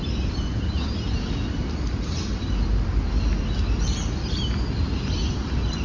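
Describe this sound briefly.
Birds chirping on and off over a steady low rumble of city background noise.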